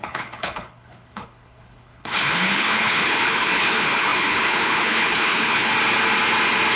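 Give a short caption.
Countertop food processor grinding biscuits into crumbs.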